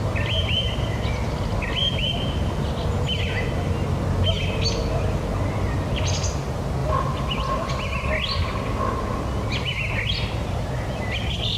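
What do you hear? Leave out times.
Evening birdsong: several songbirds singing short, repeated whistled phrases one after another, over a faint steady background hum.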